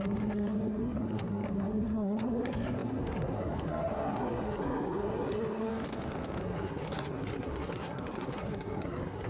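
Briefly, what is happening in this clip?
Ferrari F430's V8 engine revving up and dropping back again and again as the car accelerates and slows, its pitch climbing and falling several times.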